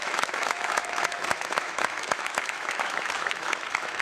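Audience and cast applauding: many hands clapping in a dense, steady patter.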